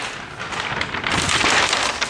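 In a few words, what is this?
paper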